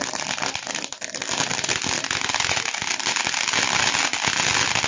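A ground fountain firework spraying sparks, with a steady, dense hissing crackle.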